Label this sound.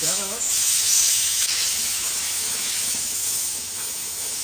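hiss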